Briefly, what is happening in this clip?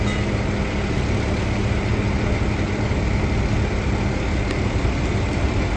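Heavy vehicle engines running with a steady low rumble.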